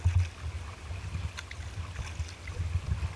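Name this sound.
kayak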